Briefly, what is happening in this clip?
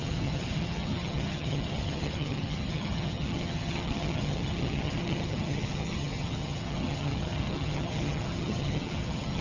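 Steady rushing roar of Basaseachi Falls and its whitewater tumbling over boulders, mixed with wind buffeting the phone's microphone.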